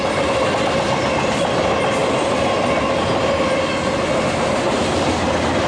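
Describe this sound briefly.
Freight train cars rolling past at track side: a steady loud rumble and clickety-clack of steel wheels on the rails, with thin high ringing tones running through it.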